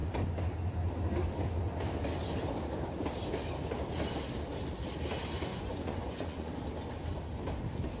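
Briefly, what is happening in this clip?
Passenger train rolling past on a curved track.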